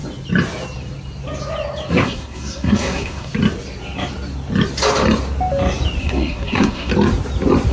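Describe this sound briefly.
Nursing sow grunting while her litter of piglets suckles.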